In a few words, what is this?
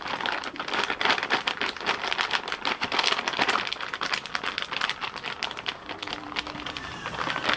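flour packet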